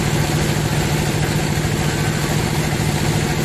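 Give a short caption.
Band sawmill running steadily as its blade cuts lengthwise through a teak log: a constant mechanical drone with a strong low hum.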